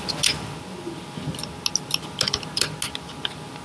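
Computer keyboard and mouse clicking as dimensions are typed and points are clicked: about ten sharp clicks in two clusters, one right at the start and one from about one and a half to three seconds in.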